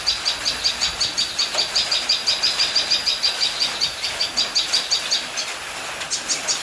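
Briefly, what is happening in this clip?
Common tailorbird calling.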